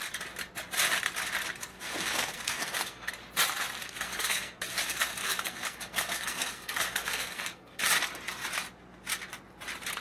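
Aluminium foil crinkling and rustling as it is pressed and folded by hand into a drip pan, in irregular crackly bursts with short pauses.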